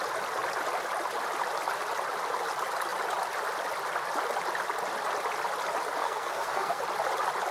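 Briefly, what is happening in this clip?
A waterfall on a creek.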